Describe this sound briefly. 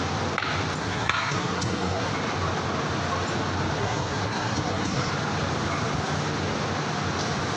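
Steady hum and noise of factory machinery.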